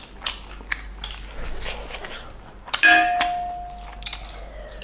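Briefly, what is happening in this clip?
Close-up eating sounds: chewing and biting, with many small wet clicks.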